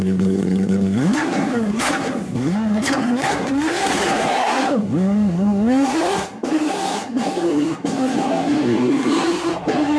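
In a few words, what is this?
car engine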